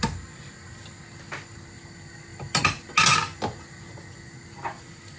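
Metal ladle knocking and clinking against a stainless steel saucepan while stirring a simmering mixture. A few knocks come at the start, and a louder clatter follows about two and a half seconds in.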